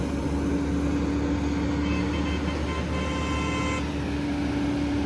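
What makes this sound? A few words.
truck engine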